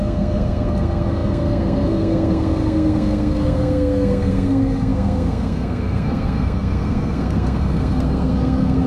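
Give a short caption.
LiAZ-5292 city bus under way.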